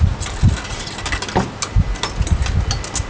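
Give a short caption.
Fine craft wire being wrapped by hand around a wire frame and pulled through: irregular light scratchy rustles with dull bumps at uneven intervals.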